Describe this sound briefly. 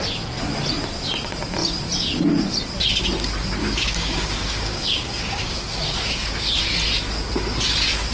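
Small birds chirping: many short, falling chirps repeated throughout, over a steady high-pitched tone.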